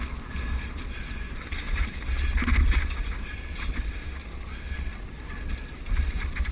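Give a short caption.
Mountain bike riding over a leaf-covered dirt singletrack, heard from a camera mounted on the bike. The tyres roll over dry leaves and dirt, with irregular knocks and rumble as the bike jolts over the rough trail and wind on the microphone.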